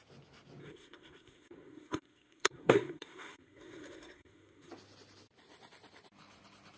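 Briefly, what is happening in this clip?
Felt-tip highlighter writing on workbook paper in short scratchy strokes.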